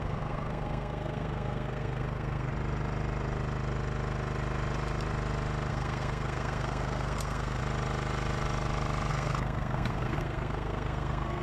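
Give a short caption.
An engine idling steadily, its even note unchanged throughout.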